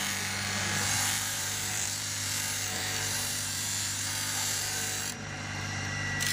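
Motor-driven grinding wheel running with a steady hum while the steel jaws of rusty pliers are ground against it, giving a faint hiss. The hiss breaks off for about a second near the end as the pliers come off the wheel.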